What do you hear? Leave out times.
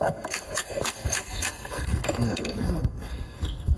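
Screwdriver working on a bank of motorbike carburettors sitting in a plastic drain pan.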